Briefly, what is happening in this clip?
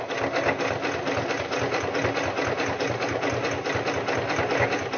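Janome sewing machine with a walking foot sewing a zigzag stitch through thick fabric layers: a few slow stitches.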